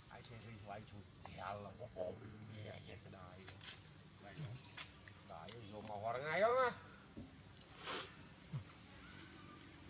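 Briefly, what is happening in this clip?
Steady high-pitched insect drone.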